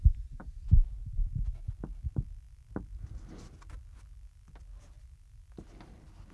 Sound effects > Vehicles
Ford 115 T350 - Sunvisor
Subject : Recording a Ford Transit 115 T350 from 2003, a Diesel model. Date YMD : 2025 August 08 Around 19h30 Location : Albi 81000 Tarn Occitanie France. Weather : Sunny, hot and a bit windy Processing : Trimmed and normalised in Audacity. Notes : Thanks to OMAT for helping me to record and their time.